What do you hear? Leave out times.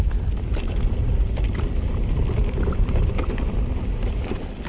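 Full-suspension mountain bike descending a steep, rutted, rocky trail: tyres rolling over stones and the bike rattling with many small knocks, over a constant low rumble of wind on the microphone.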